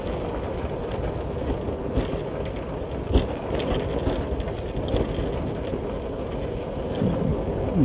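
Motorcycle running at low speed over a rough dirt road: a steady engine and road noise with rattles and knocks from the bumps, the sharpest knock a little before halfway.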